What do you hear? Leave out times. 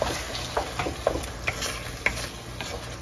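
Wooden spatula stirring thick tomato sauce with ground meat in a nonstick frying pan.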